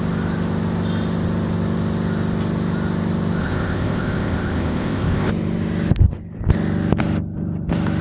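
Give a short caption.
Bus engine running with road noise, heard from inside the passenger cabin.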